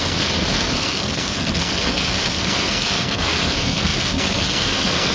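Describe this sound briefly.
Heavy rain hitting a car's windshield and roof while driving, with tyres hissing on the wet road.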